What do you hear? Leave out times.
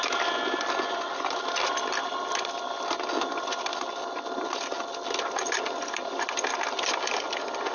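Scattered light clicks, taps and scrapes as large wall tiles are pressed into place and plastic tile spacers and leveling knobs are fitted, fairly quiet, over a faint steady whine.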